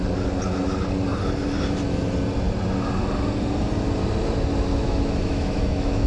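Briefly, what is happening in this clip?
Honda CBR sport motorcycle's engine running at steady cruising revs while riding, its pitch rising and falling gently a few times. Wind rumbles over the handlebar-mounted microphone.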